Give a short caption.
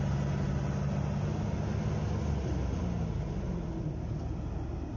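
A Kubota crawler combine harvester's diesel engine runs hard under load as the machine works through deep rice-paddy mud.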